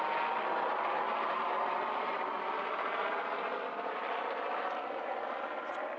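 Large helicopter flying overhead, its rotor and engine noise fading steadily as it moves away.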